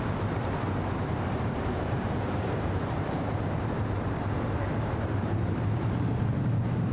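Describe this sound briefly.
Steady low rumble of vehicle noise.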